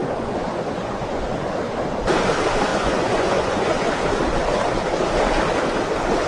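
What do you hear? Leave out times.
Mountain river rushing over rocks.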